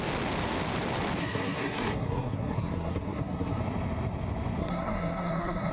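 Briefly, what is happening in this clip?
Helicopter in flight: steady engine and rotor noise with a high whine.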